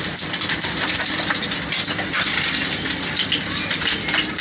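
Food frying in a skillet on a gas stove: a steady sizzle with scattered crackling pops.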